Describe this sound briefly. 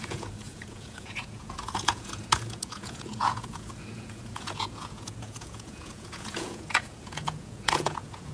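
A utility-knife blade carves chunks off a bar of dry, crumbly soap, making crisp scraping and crackling cuts at irregular intervals. Flakes crumble away with each stroke.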